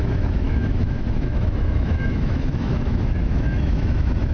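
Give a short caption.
Intermodal freight cars rolling past at close range: a steady, unbroken rumble of steel wheels on rail. A faint high tone comes and goes through it.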